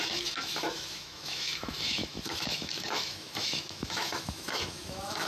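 A metal spoon stirring and scraping crushed dry Maggi instant noodles around a steel kadai in quick, irregular strokes, as the noodles roast in a little oil toward golden brown.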